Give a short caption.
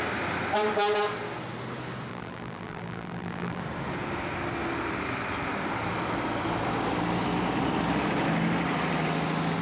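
Vintage diesel buses driving past one after another, their engines running steadily, one engine note rising as it pulls away.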